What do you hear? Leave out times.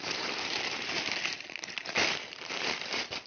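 Plastic courier mailer bag and the clear plastic sleeve inside it crinkling and rustling as hands handle and open them.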